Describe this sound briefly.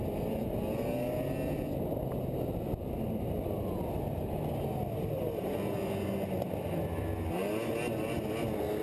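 2007 Ski-Doo Rev 440 snowmobile's two-stroke engine running under way along the trail.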